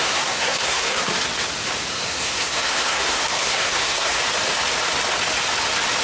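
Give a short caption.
Boar-bristle shaving brush (Omega 10080) swirled over a soap-covered face to build lather.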